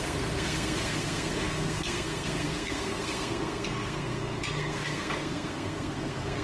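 Char kway teow stir-frying in a wok over a high flame: a steady rush of burner and sizzle, broken by several sharp clinks of the metal wok spatula against the wok, the loudest about two-thirds of the way through.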